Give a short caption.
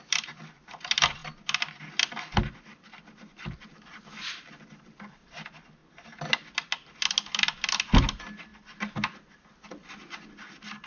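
Quick, irregular clicking and scratching in clusters as fingers work at the volume potentiometer and its wiring inside a Carver PM-900 power amplifier, which is being cleaned to cure its sound cutting out.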